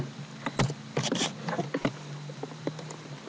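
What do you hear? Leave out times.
Irregular sharp clicks and knocks, some in short rattling clusters, over a low steady hum.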